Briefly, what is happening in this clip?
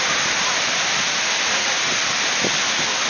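Steady rushing-water noise from a waterfall, an even hiss with no let-up.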